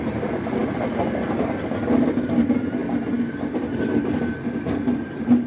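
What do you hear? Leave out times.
Indian Railways express passenger coaches rolling past close by, a steady rumble with wheels clattering over the rail joints.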